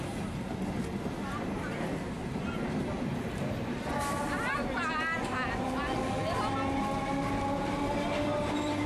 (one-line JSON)
{"title": "Jadavpur Station, Kolkata, West Bengal, India - Jadavpur station platform ambience", "date": "2013-09-12 06:01:00", "description": "Jadavpur station is a sub urban station on the Sealdah south section within city's municipal area. This section is very busy all the time. This is the most efficient and cheapest way to connect the city with southern areas upto Sunderbans. The train are extremely crowded all the time. And the platforms are very busy. This recording is made early in the morning, at 6 am.", "latitude": "22.50", "longitude": "88.37", "altitude": "7", "timezone": "Asia/Kolkata"}